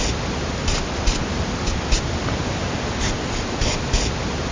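Aerosol can of penetrating oil sprayed in short squirts, about nine brief hisses, onto the rusted jam nut of an outer tie rod end to soak it before loosening.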